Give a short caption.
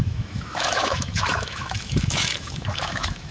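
Hands digging in wet mud and muddy water.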